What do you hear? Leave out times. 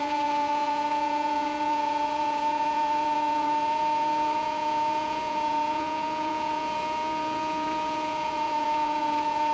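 Electric motor and propeller of an FPV model plane, heard through its onboard audio transmitter, running as a steady high whine at cruise throttle.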